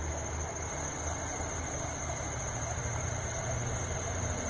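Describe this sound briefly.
Diode laser engraver running a burn on a rotary turntable: its stepper motors hum, the pitch and loudness shifting as the dowel turns and the head moves, over a constant high-pitched whine.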